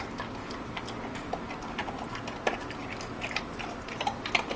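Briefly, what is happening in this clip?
Dog crunching and chewing a dog biscuit.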